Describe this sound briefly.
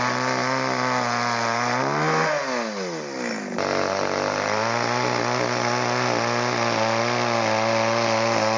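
ECHO two-stroke chainsaw running at high revs as it cuts into a large block of wood.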